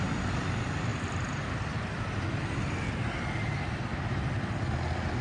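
Street traffic going by: motor tricycles, a motorcycle and cars passing, their engines and tyres making a steady mix of noise.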